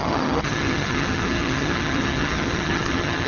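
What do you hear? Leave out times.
Distant diesel freight locomotives running slowly: a steady low engine rumble.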